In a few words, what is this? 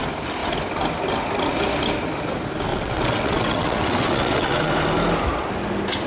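traffic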